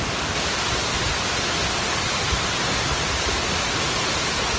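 Flash-flood debris flow of muddy water, logs and branches rushing down a canyon wash: a loud, steady rushing noise with a low rumble underneath.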